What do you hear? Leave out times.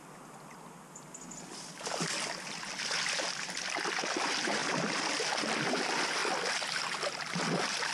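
Atlantic salmon thrashing in a landing net in shallow river water.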